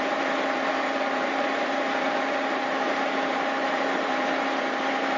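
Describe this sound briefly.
Cincinnati milling machine running steadily with an 8-inch face mill spinning, taking a light two-thousandths skim cut across a Willys L-134 flathead cylinder head. It is an even machine hum with a few held tones and no change in level.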